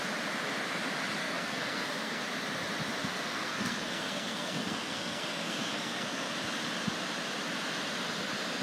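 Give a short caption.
Steady rushing of waterfalls pouring into a rocky canyon pool where streams meet.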